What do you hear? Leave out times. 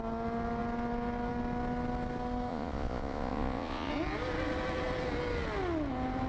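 Sportbike engine running at a steady cruise, its pitch drifting slowly up and down, over wind rushing on the microphone.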